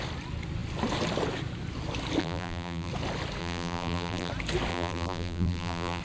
Buckow, Märkische Schweiz:
Anlegestelle am Schermützelsee, Wellen, Wasser / landing at lake Schermützelsee, waves, water
Germany